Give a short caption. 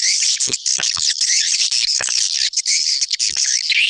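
Swiftlet caller track: a dense, unbroken mass of high-pitched swiftlet twittering and chirping with rapid clicks. It is the kind of lure call played through tweeters to draw swiftlets into a nesting house.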